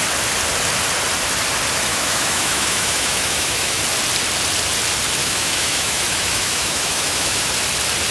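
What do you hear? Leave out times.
River water rushing across the slatted bamboo platform of a yana fish weir: a loud, steady hiss of flowing and splashing water.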